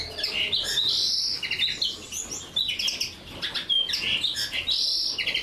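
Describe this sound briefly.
Common linnet singing.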